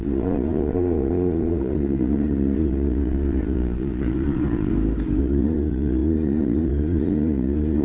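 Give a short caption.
Kawasaki Z900's inline-four engine through an aftermarket Arrow full-system exhaust at low speed.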